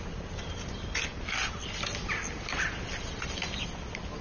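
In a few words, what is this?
birds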